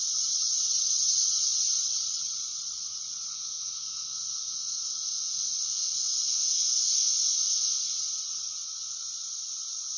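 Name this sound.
cicada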